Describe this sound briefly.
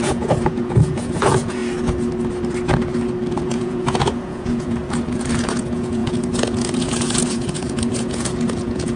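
Cardboard packaging and paper wrapping being handled: bursts of paper rustling and crinkling with many short clicks and taps of cardboard sliding and knocking, over a steady low hum.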